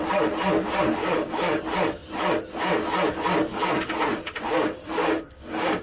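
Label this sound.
engine starter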